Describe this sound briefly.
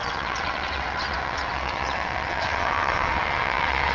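Several songbirds singing at once, many short high chirps and phrases overlapping, over a steady low background hum.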